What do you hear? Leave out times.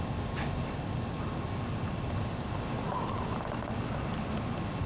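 Steady background hiss of an outdoor night-time home-video recording, with a faint steady whine, a few sharp clicks and faint indistinct voices now and then.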